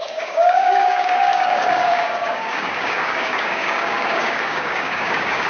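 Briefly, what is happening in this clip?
Audience applauding and cheering.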